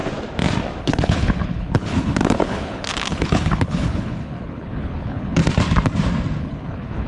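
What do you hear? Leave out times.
Aerial fireworks shells bursting.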